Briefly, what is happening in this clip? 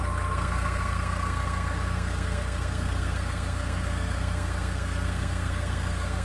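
An engine running steadily at idle, a constant low hum with steady higher tones over it.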